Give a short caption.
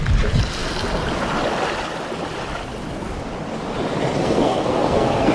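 Surf washing up the beach, with wind buffeting the microphone.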